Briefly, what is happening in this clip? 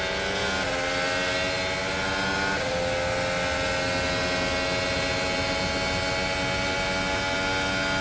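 Onboard sound of a Mercedes Formula 1 car's turbocharged V6 hybrid engine at full throttle on a qualifying lap.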